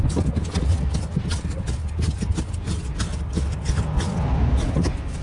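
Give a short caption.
Irregular light clicks and knocks from a cord-wrapped chainsaw handlebar and a tape roll being handled against a truck tailgate during rewrapping.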